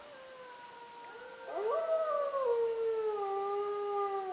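Wolves howling: several long, drawn-out howls overlap, each sliding slowly down in pitch, louder from about one and a half seconds in.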